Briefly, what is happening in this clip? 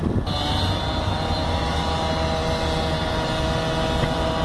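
Diesel engines of hydraulic excavators running steadily.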